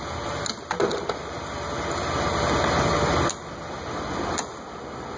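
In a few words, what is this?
hose clamp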